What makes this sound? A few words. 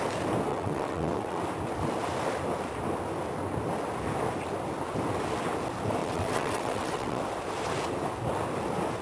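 noise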